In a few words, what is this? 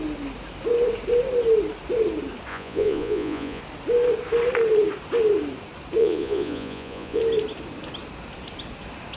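bird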